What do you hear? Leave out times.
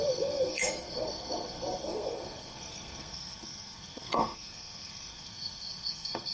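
A steady, evenly pulsing high chirp runs throughout.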